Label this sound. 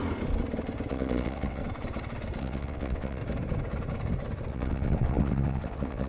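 motorcycle engine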